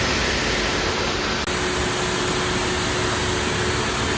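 Pressure-washer lance spraying a high-pressure water jet onto a car's body: a steady hiss of water, with a faint steady hum running under it from about two seconds in.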